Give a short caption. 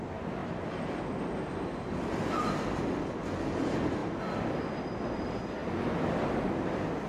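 New York City Subway train pulling out of a tight-radius loop station: a rumbling, rattling run that grows louder as it gathers speed.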